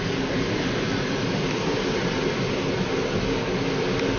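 Steady running noise of a passenger train heard from inside the carriage: an even rumble with a low hum.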